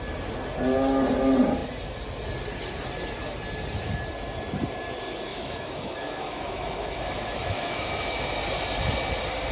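A cow moos once, briefly, about a second in, over the steady rush and faint whine of an electric cattle grooming blower, whose air noise grows louder in the second half.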